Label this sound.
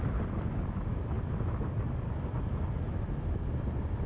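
scooter engine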